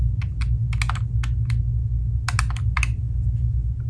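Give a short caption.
Plastic keys of a handheld calculator pressed in quick runs.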